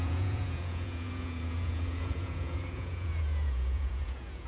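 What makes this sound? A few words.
wheel loader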